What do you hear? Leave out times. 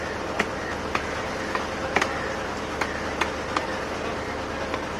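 Heavy knife chopping chicken on a wooden chopping block.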